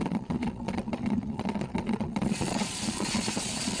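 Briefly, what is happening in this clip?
Pot steamer boiling on the stove, its lid rattling in quick irregular clicks over a low hum.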